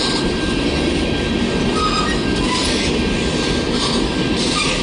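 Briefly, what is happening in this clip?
Freight train of tank cars rolling past at trackside: a steady heavy rumble of steel wheels on rail, with irregular clicks and knocks as the wheels cross rail joints.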